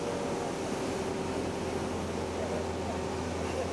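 City bus engine running steadily close by, a low, even hum with a steady drone.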